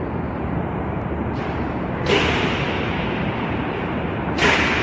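Steady hiss-like background noise that jumps suddenly louder and brighter about two seconds in, and again near the end.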